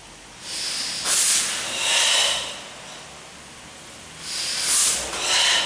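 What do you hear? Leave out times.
Karate kata Suparinpei being performed.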